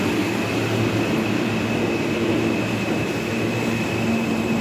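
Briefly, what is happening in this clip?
An R160A New York City subway train pulling out of an underground station and running past: a steady loud rumble and hum.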